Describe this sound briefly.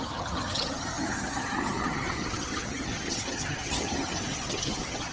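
Canal water running with a steady trickling rush, a few faint clicks over it.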